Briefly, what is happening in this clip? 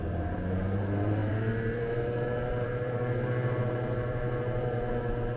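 Vespa scooter engine running under way, heard from the rider's seat.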